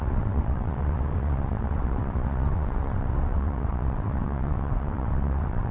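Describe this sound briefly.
Steady rush of Interstate 5 freeway traffic, an even din of tyres and engines.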